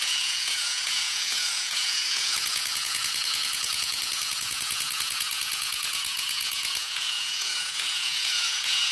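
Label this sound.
toy motor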